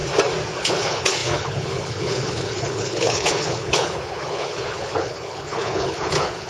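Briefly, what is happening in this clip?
Myanmar Railways railcar heard from on board as it slows into a station: steady running noise with many sharp knocks as the wheels cross rail joints and points.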